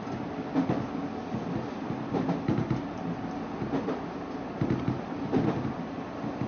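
Nankai 1000 series electric train running at speed, heard from inside the front car: a steady hum with a few sharp clacks of the wheels passing over rail joints.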